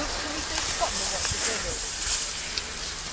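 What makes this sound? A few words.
skis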